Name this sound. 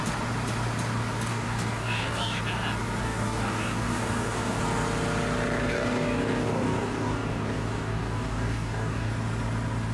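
diesel truck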